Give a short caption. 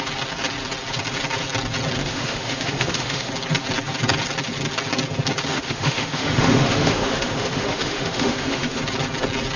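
Rain beating on a window pane.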